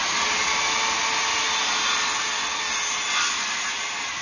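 Corded circular saw cutting across a wooden board: the blade runs loudly through the wood over a steady motor whine. The sound eases near the end as the cut finishes.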